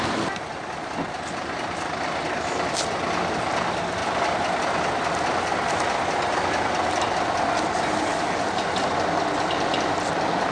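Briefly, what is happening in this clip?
Old bus engine running as the coach drives slowly across the yard.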